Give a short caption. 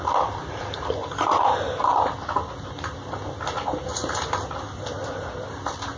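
Basset hound eating dry kibble from a stainless steel bowl: a run of crunching and chewing, with kibble clicking against the metal.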